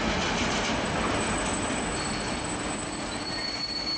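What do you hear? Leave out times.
Container freight train hauled by a Traxx E.484 electric locomotive passing at speed, a loud steady rumble of wheels on rail.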